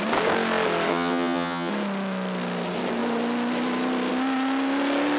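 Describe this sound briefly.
Race-prepared Pontiac Trans Am's 700-plus-horsepower V8 at full race pace, heard from inside the cockpit.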